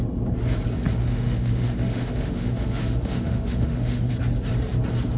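Ink blending tool dabbing and rubbing ink through a plastic stencil onto cardstock: soft repeated scuffing and tapping, with a low steady hum underneath.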